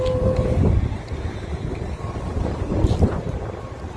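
Wind buffeting a handheld phone's microphone: an uneven low rumble that rises and falls. A short held voice sound comes in the first second.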